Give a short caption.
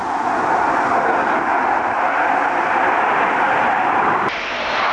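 Eurofighter Typhoon's twin EJ200 turbofan jet engines running at take-off power as the fighter lifts off and climbs away: a steady, loud jet noise.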